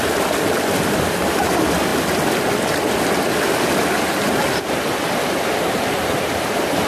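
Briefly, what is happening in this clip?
Stream water rushing steadily over rocks, a continuous even wash.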